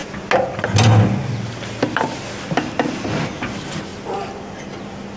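Scattered knocks and clunks, the loudest about half a second in, as a hammer handle is worked against the starter button of a 1950 Oliver Cletrac crawler tractor.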